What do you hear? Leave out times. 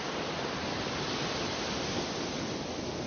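Ocean surf crashing on a beach.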